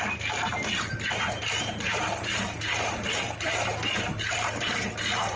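Cow being milked by hand into a steel bucket: milk streams squirting into the milk already in the pail in a steady rhythm, about two or three squirts a second.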